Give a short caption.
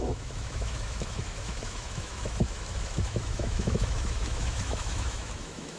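A small brook's water running steadily.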